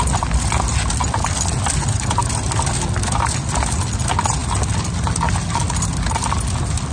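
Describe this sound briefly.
A large pack of leashed dogs walking on asphalt: a dense, irregular clicking of many claws and paws on the pavement, with a steady low rumble underneath.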